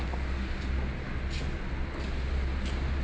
新竹客運苗栗總站, Miaoli City - Station hall
in the Bus Transfer Station, Zoom H4n+ Soundman OKM II